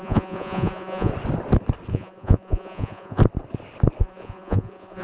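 Wind rumble and handling noise on a small camera microphone, with many irregular knocks and thumps as the camera is carried and jostled.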